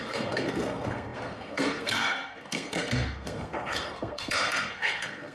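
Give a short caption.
Irregular knocks, clacks and scrapes of a dirt bike wheel being wrestled by hand into a knobby tire.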